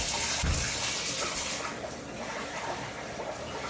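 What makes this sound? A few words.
faucet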